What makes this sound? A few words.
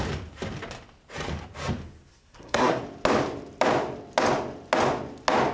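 hammer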